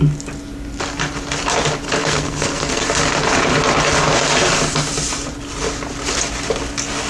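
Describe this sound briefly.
Paper crinkling and rustling as it is handled, in two spells.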